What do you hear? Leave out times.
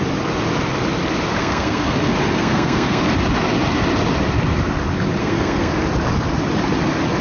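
Sea waves washing in over a rocky shore, with wind buffeting the microphone.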